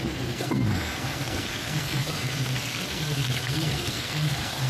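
Breaded chicken pieces shallow-frying in hot oil, a steady bubbling sizzle. A brief clunk sounds a little under a second in.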